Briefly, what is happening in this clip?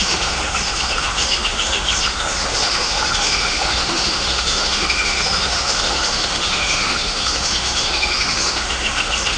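Many small songbirds chirping and trilling rapidly over the steady rush of flowing water.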